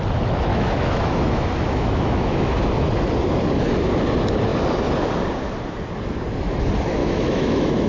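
Ocean surf breaking and washing up the beach in a steady rush, with wind rumbling on the microphone. The wash eases briefly about two-thirds of the way through.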